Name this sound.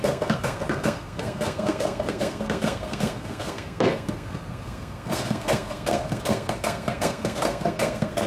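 vegetable slicer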